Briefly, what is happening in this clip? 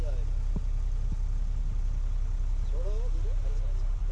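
Heavy goods truck's diesel engine running as it drives off in low gear, heard from inside the cab as a steady low drone. Short bursts of voices come over it.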